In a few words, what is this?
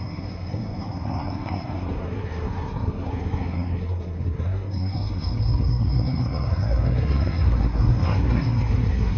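car engine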